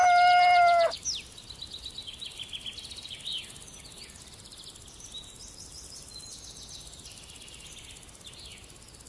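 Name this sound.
rooster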